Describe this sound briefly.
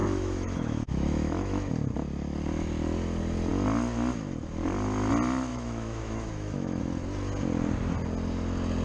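Dirt bike engine under way, its pitch rising and falling again and again as the throttle opens and closes on the trail.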